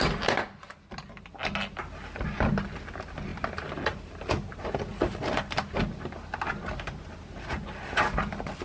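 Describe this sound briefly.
Lock&Lock plastic lunch containers being closed and handled on a countertop: lids pressed shut and locking clips snapped down, giving a scattered run of sharp clicks and knocks over a steady low hum.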